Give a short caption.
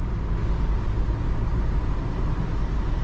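Inside the cabin of a Ford EcoSport pulling away and accelerating.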